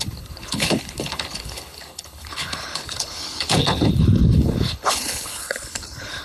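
Handling noise in a small wooden fishing boat: scattered clicks and knocks as gear is moved about, with one sharp knock about three and a half seconds in followed by about a second of low rubbing and bumping.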